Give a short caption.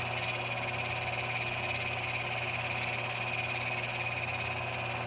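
A benchtop mini metal lathe runs steadily with a constant hum and a high whine, spinning a pool cue as its tip end is turned down with a cutting tool.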